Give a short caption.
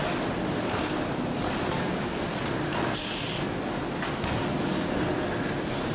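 D51 ring rolling machine working a red-hot forged ring, in loud, continuous forge-shop noise with repeated metallic knocks and clanks.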